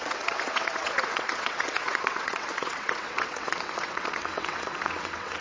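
A large audience applauding, many hands clapping densely and steadily.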